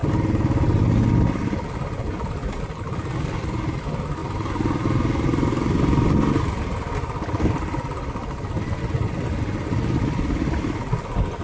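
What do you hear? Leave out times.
Royal Enfield Classic 350's single-cylinder engine running, heard from the saddle, its sound swelling and easing as the throttle opens and closes through the bends.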